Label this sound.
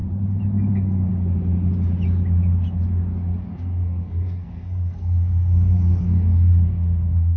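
motor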